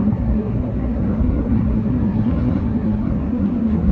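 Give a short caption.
Car driving along a highway.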